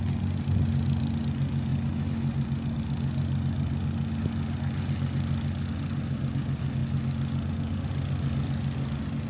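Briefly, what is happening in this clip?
An engine running steadily at idle, an even low hum that holds through the whole stretch.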